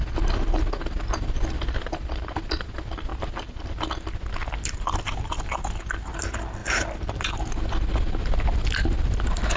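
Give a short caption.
Close-miked chewing and wet mouth sounds of eating beef meatballs and boiled egg, with many short sharp clicks.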